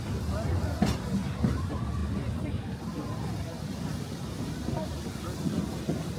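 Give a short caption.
Dollywood Express steam train's passenger cars rolling along the track, a steady low rumble heard from an open-air car, with faint rider voices.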